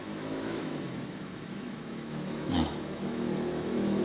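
Steady low hum of an engine running nearby.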